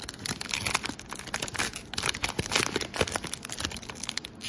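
Foil wrapper of a trading-card pack torn open and crinkled by hand: a dense run of sharp crackles.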